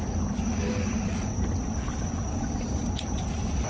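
Outdoor ambience of insects: a steady high-pitched insect drone over a low rumble, with one sharp click about three seconds in.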